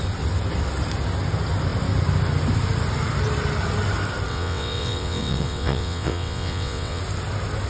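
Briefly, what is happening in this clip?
Vegetables sizzling in a steel kadai over a gas burner.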